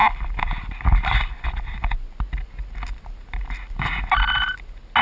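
Rubbing and knocking handling noise from the camera on the flying wing brushing against a fleece jacket. Near the end, the model plane's electric motor and propeller start up loudly, their pitch rising and then falling.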